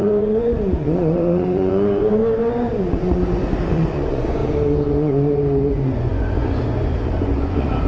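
Kawasaki ZX-25R's inline-four engine pulling away and accelerating through the gears. The pitch climbs, then drops at an upshift about half a second in, climbs again and drops at a second upshift about two and a half seconds in, then holds at steadier revs.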